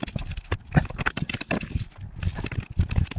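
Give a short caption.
Ratchet wrench clicking in quick, uneven runs as a tight bolt is worked down by hand, with knocks of metal tools.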